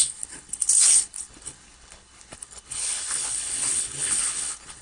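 Hook-and-loop (velcro) strips ripped apart twice, two short sharp tearing sounds about a second apart, followed by a softer rustling for about two seconds near the end.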